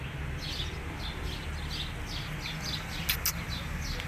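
Small birds chirping in a quick, repeated run of short high chirps over a steady low background rumble. Two sharp clicks come about three and a half seconds in.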